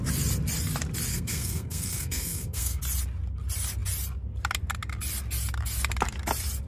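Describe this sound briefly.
Aerosol spray can hissing as seat paint is sprayed onto a leather rear seat cushion, in a long run of sprays broken by many brief pauses.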